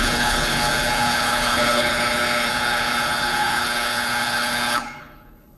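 Darkroom timer buzzer sounding, a loud steady electric buzz that cuts off about four and a half seconds in and fades out: the set time has run out.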